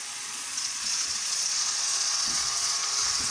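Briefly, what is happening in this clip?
N-gauge model train running on plastic track: a small electric motor's steady whine over the rushing of wheels on the rails.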